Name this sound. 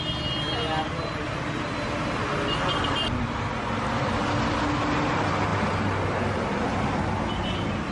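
traffic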